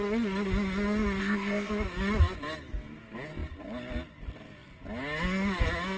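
Pit bike engine running at a high steady pitch, then backing off about two and a half seconds in so the note drops and wavers for a couple of seconds, before picking up again and holding high near the end. Low thumps come through underneath.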